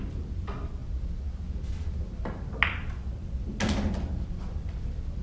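Pool balls on a billiards table: a sharp clack of the cue ball struck at the start and another about two and a half seconds in, with lighter ball clicks between and a duller knock about three and a half seconds in. A steady low room hum runs underneath.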